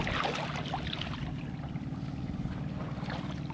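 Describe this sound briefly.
A small boat engine running at a steady idle.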